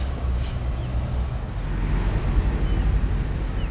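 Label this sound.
crossing bell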